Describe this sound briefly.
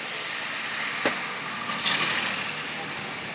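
Steady street traffic noise.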